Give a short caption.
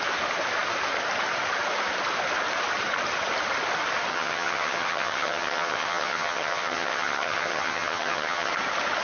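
Creek water running over rocks, an even, steady rushing.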